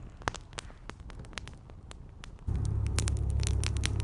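Campfire of branches and dry grass crackling, with scattered sharp pops. About two-thirds of the way in, a steady low rumble comes in and the pops come much thicker.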